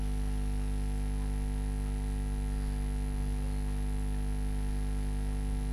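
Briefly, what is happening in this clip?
Steady electrical mains hum: a low, even buzz with a stack of evenly spaced overtones and a faint high steady whine above it.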